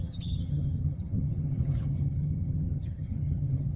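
Steady low outdoor background rumble, with a few short bird chirps in the first second.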